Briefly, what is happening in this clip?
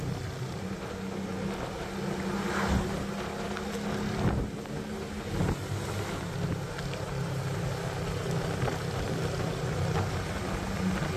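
A Yamaha motorcycle's engine running steadily at road speed, heavily mixed with wind rushing over the microphone.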